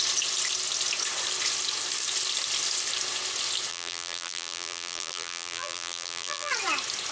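Raw banana slices sizzling and crackling in hot oil in a kadai as fresh slices drop straight in from the slicer, with a steady hiss full of quick crackles.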